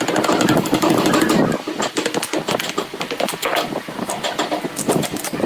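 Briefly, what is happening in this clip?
Thin clear plastic mould sheet being pried with a chisel and peeled off a bamboo-chopstick and epoxy-resin block.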